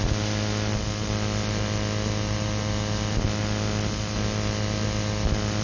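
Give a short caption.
Steady electrical mains hum with a faint hiss from a blank stretch of old videotape, broken by three brief faint clicks.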